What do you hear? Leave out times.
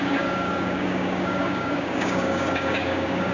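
Diesel engine of a CAT 345C hydraulic excavator running steadily, its note shifting as the hydraulics dig, swing and dump. A few knocks come as dirt and rocks drop into a steel dump trailer.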